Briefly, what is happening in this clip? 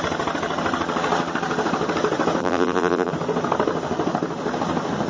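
Helicopter coming in to land close by: the fast, steady chop of its main rotor over the running engine.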